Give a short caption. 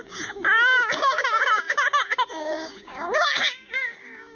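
Baby laughing in several high-pitched bursts of giggles and squeals.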